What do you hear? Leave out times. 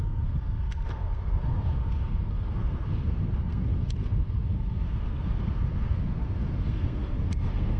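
Wind rushing over an action camera's microphone on a bicycle ridden at about 30 mph.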